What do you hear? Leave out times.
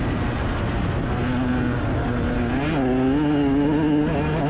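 Enduro dirt bike engine running hard on the trail.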